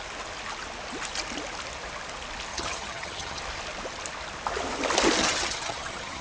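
Creek water running steadily, with a louder burst of noise lasting about a second, about five seconds in.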